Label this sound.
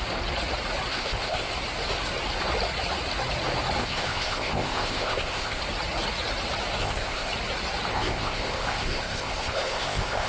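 creek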